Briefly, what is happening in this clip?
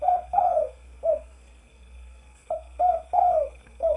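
Spotted dove (derkuku) cooing.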